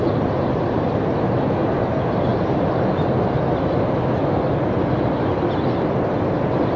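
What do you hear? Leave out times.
Steady rushing noise of strong wind and choppy river water, with no bird calls heard.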